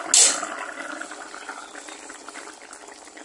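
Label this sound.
boiling curry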